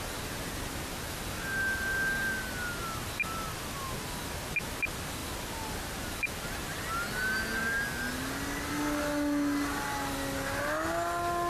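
Motor and propeller of a radio-controlled Visionaire airplane in flight: a whine that slides down and back up in pitch as the throttle changes, then holds a higher, steady note and grows louder near the end as the plane passes low. A few short ticks come in the middle.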